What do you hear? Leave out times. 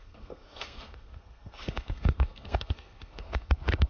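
Footsteps crunching and scuffing over debris-strewn floor.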